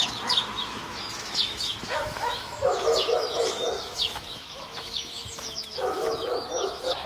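Outdoor birdsong, many short falling chirps throughout. Twice, about two and a half seconds in and again near the end, a dog barks in a rapid run of short barks, louder than the birds.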